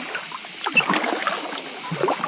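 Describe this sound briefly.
Kayak paddle strokes on calm water from an inflatable kayak.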